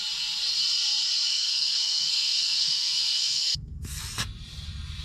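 Steady, loud hiss that stops abruptly a little under four seconds in. It is followed by a quieter low rumble with a short burst of hiss.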